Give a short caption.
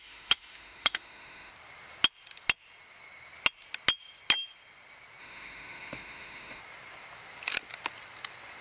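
Sharp metallic clinks and taps, metal striking metal with a short high ringing after each strike.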